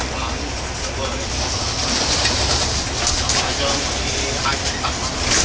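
Double-decker bus heard from the upper deck while driving: a steady low rumble of engine and road noise, with scattered rattles and clicks from the bodywork, a cluster of them about halfway through.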